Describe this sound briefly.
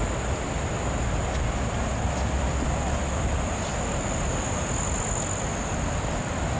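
Steady rushing noise at an even level, with a continuous high-pitched insect drone over it.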